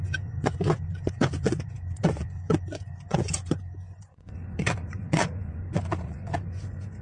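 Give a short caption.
Drink cans and bottles being set into a mini fridge's shelves and door racks: a quick, irregular run of knocks, clinks and plastic rattles over a steady low hum.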